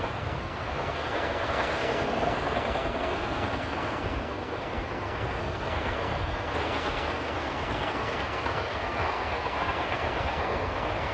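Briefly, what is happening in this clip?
Freight train of boxcars and tank cars passing at speed: a loud, steady rush and rattle of rolling freight cars.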